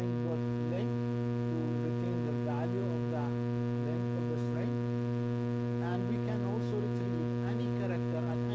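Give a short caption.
Steady electrical mains hum: a constant low buzz with a stack of overtones, unchanging throughout.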